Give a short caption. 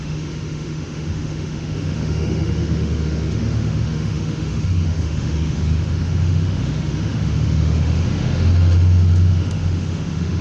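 Road and engine noise heard from inside a moving vehicle: a steady low rumble with a drone that swells several times as it drives.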